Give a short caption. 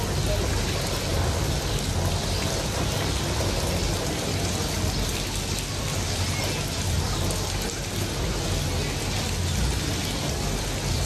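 Steady rain shower falling on a wet street and pavement, an even hiss of rain with a low rumble underneath.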